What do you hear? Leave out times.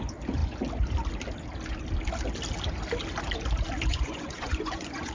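River water lapping and trickling against the side of a small boat, with scattered small splashes and an uneven low rumble.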